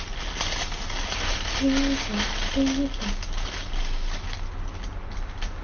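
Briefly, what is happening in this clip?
Plastic packaging being handled, crinkling and rustling in uneven spells.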